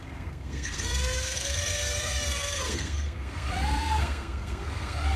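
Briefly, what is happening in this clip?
Carson H40D radio-controlled forklift's small electric drive motor and gears whining as it turns and drives away. The pitch rises and falls in three stretches.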